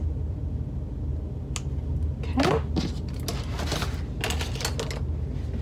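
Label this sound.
scissors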